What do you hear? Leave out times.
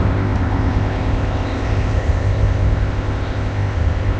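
Street traffic.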